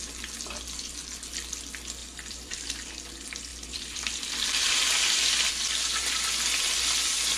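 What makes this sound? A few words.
frying bacon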